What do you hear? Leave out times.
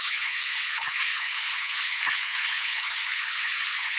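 Singhara catfish pieces shallow-frying in hot oil in a pan, giving a steady, loud sizzle as they are turned over to their browned side.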